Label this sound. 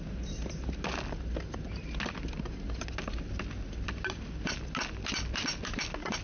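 digging tools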